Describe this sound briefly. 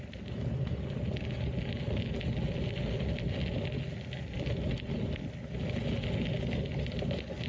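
Wind rushing over a handlebar-mounted camera and tyres rolling on a gravel and sand track as a gravel bike is ridden at speed, with a rattle from the bike.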